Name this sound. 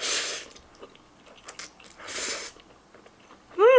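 eating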